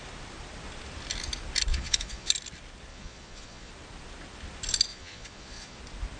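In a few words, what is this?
carabiner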